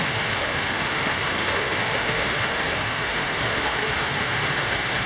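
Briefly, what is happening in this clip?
Small artificial waterfall running down a stone wall and splashing onto rocks: a steady, even rush of falling water.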